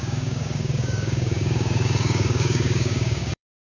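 An engine running steadily, growing louder over the first two seconds. The sound cuts off abruptly about half a second before the end.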